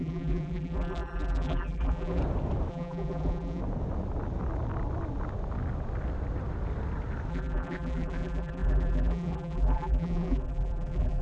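Wind buffeting the microphone of a skydiver's camera in flight under an open parachute canopy, a loud steady rumble with two louder gusts, about half a second in and near the end.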